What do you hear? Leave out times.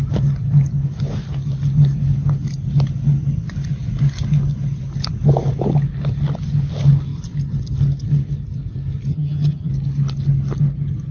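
A steady low hum that swells and fades without stopping, with a faint thin high tone held above it and a few scattered soft clicks.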